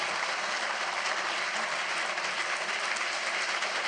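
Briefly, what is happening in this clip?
Audience applauding steadily.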